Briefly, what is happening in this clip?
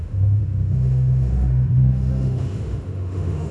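DUB 10-inch car-audio subwoofer, repaired and running in free air without an enclosure, playing loud deep bass at long cone excursion.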